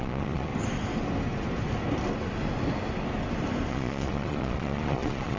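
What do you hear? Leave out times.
Moving train heard from inside the passenger car: a steady, loud running rumble of wheels on track.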